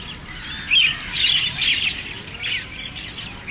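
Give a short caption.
A flock of budgerigars chirping and chattering in an aviary.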